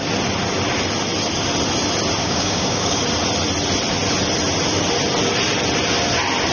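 MIG (gas metal arc) welding arc burning continuously, a steady, unbroken hiss at an even level.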